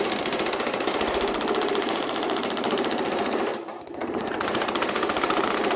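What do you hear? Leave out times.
Dake power hammer with linear shrinking dies pounding sheet metal at a fast, steady rate.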